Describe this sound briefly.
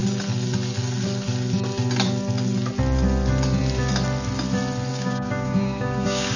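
Chopped onions sizzling in hot oil in a stainless steel kadhai. The sizzle starts suddenly as they go in and runs on while they are stirred with a ladle, with a few sharp clinks of the ladle against the pan.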